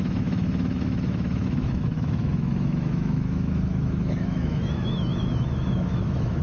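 Golf carts driving off side by side in a race, with a steady low engine hum that shifts slightly in pitch as they get under way.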